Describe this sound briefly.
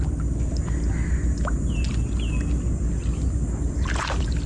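Water sloshing around a small boat over a steady low hum.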